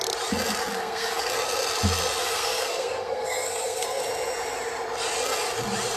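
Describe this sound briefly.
Small electric gear motors of radio-controlled model excavators whining steadily as the arms and bucket work.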